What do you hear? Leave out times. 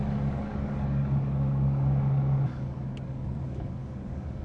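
Helicopter flying overhead, a steady low drone of rotor and engine.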